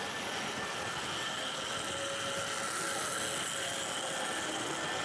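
Steady whirring din of three-rail O-gauge toy trains running on the layouts, with a few faint steady tones over a constant rumble.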